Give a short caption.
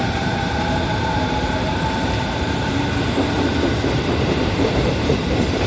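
JR East 209 series 2100 subseries electric multiple unit pulling out and accelerating.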